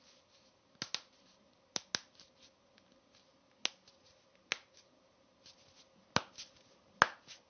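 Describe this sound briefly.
Knuckles and finger joints cracking as a man presses and bends his hands against each other.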